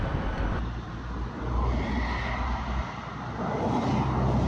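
Road traffic noise: cars and trucks running past on a busy road, as a steady rumble that shifts about three seconds in.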